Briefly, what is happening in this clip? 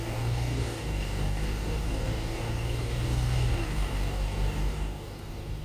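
Mercedes-Benz O-500MA articulated bus's diesel engine with a holed exhaust, idling.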